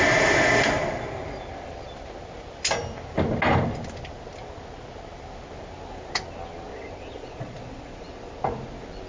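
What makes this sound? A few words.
hammer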